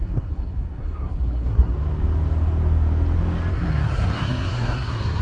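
A motor vehicle's engine running close by, growing louder through the middle, with a high whine that falls in pitch near the end as it passes.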